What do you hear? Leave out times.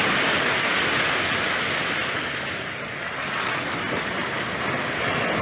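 Ocean surf breaking and washing up a beach.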